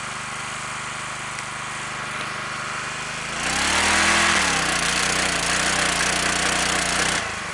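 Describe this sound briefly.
Portable petrol generator running steadily.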